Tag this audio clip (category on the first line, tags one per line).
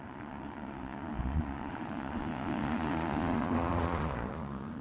Sound effects > Vehicles
asphalt-road
car
moderate-speed